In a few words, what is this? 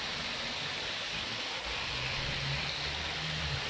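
pond water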